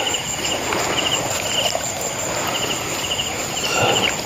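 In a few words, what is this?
cricket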